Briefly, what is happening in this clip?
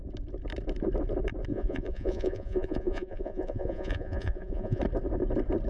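Underwater sound picked up by a camera in the sea: a steady, muffled rush of water with many sharp clicks and crackles scattered through it.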